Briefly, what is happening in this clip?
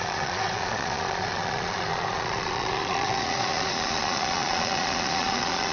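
Bee vacuum motor running steadily, its hose sucking honey bees out of the hive cavity; an even motor noise with a steady whine.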